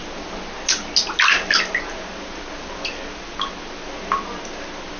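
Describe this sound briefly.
Water dripping in a bathtub: scattered, irregular drips.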